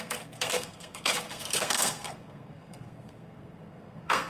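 Clicks and knocks of a kitchen knife, fruit and a metal box grater being handled on a plastic cutting board. A cluster of clicks comes in the first two seconds, then one sharp clack about four seconds in.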